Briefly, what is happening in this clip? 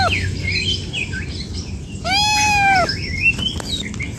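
Black-and-white kitten meowing over and over.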